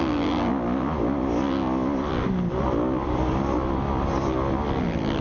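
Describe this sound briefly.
Motocross dirt bike engine running hard, its pitch rising and falling over and over as the rider opens and closes the throttle, heard from a helmet-mounted camera.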